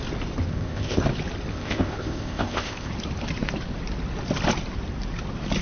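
Wind on the microphone and water lapping against the hull of an anchored sailing yacht, a steady low rush with a few faint knocks.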